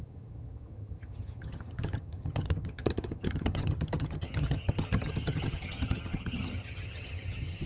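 Typing on a computer keyboard: a quick run of key clicks that starts about two seconds in and tails off near the end.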